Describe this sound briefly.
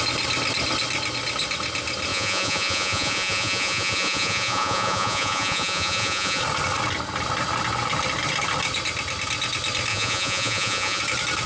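Ryobi 18-volt cordless drill running at part trigger, spinning a rusted carriage bolt against a hacksaw blade held on its threads: a steady motor whine mixed with the grating of the blade cutting the bolt.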